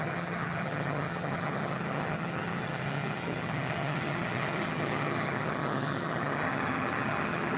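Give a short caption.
Heavy diesel dump trucks (Mitsubishi Fuso) pulling uphill under load, a steady loud engine rumble that grows louder as one passes close.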